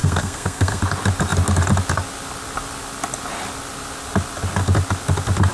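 Typing on a computer keyboard: two quick runs of keystrokes with a pause of about two seconds between them.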